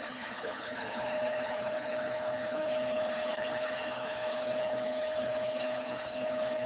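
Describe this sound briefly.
Upright bagless vacuum cleaner switched on.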